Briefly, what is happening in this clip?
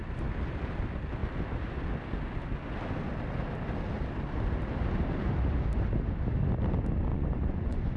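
Wind rushing and buffeting over the microphone of a Piaggio Liberty scooter on the move, with the scooter's running noise underneath.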